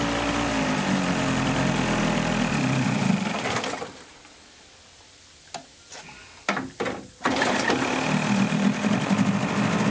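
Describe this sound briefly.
Evinrude 35 hp two-cylinder two-stroke outboard running on a test stand after sitting for a while.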